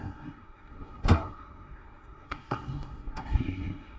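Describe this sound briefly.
Epson L380 inkjet printer running its Power Ink Flushing cycle, drawing ink through the print head. Its mechanism whirs in short bursts.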